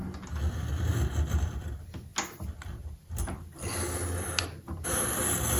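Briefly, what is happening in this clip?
Single-point broaching on a mini mill: a hardened cutter, pushed down by the quill, scrapes along the inside of a cast-iron casting in repeated strokes, with a few sharp clicks.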